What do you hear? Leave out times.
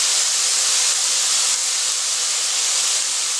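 Tofu, shiitake mushrooms and cashews sizzling steadily in a hot pan, with soaked wild rice laid on top and sweet soy sauce being drizzled over.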